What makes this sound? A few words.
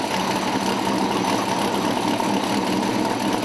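race car engine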